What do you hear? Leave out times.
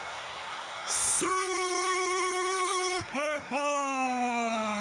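A ring announcer's amplified voice drawing out a fighter introduction.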